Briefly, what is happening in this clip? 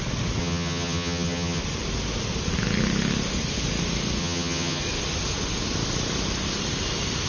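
Fountain water jets splashing: a steady hiss over a low rumble.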